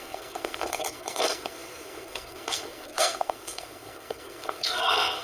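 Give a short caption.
Plastic toy packaging being worked open by hand: scattered crinkles, rustles and small clicks.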